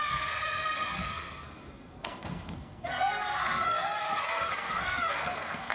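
Girls' voices shouting and calling out in long, high, held cries across a large echoing sports hall, with one sudden loud thud a little past two seconds in.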